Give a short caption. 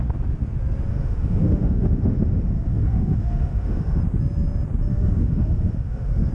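Airflow buffeting the microphone of a camera on a flying paraglider's harness, a loud steady rush.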